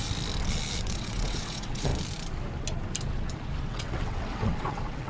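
Boat engine running steadily under wind rumbling on the microphone, with the hiss of wind and water easing about halfway through.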